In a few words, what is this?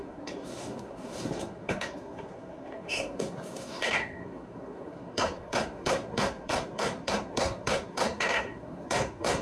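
hammer on anvil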